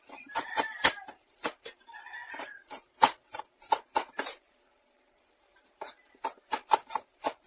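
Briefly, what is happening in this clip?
Cleaver chopping red onion on a wooden cutting board.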